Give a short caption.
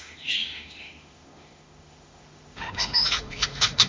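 Budgerigars calling: a few separate chirps and squawks, a short pause.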